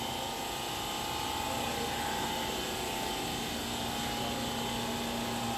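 Steady machinery hum with a constant mid-pitched tone over a lower drone and even background noise.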